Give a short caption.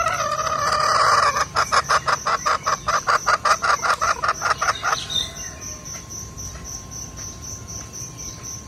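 A male green junglefowl calling.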